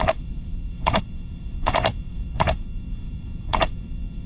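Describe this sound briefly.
Computer mouse clicks, irregularly spaced, some in quick pairs like double-clicks.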